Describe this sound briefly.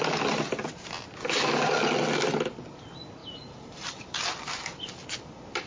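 A hand ratchet and socket clicking and metal bolts clinking as the bolts come out of the cast aluminium inverter cover on a Nissan Leaf's electric motor unit.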